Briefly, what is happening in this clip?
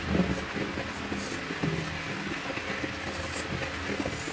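Pencil lead scratching on paper in light sketching strokes.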